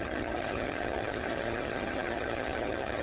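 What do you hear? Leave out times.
A Boeing Stearman PT-17's radial engine being started with an inertia starter.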